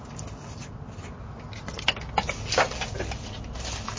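A few light clicks and clinks of small hard objects being handled on a workbench, loudest in a quick cluster from about two to three seconds in.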